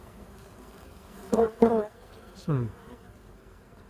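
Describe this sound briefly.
Honeybees buzzing in a steady hum over the frames of an opened hive.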